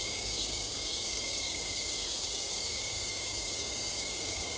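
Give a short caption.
Forest insects calling.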